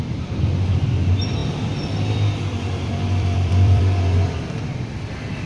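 Distant thunder rolling in a low rumble that builds to its loudest about four seconds in, then eases off.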